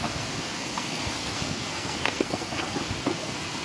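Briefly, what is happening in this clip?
Fast, turbulent river water rushing in a steady, loud roar.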